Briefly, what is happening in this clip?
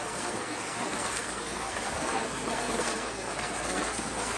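Steady rushing of floodwater flowing fast and shallow along a village lane, with faint voices of people in the background.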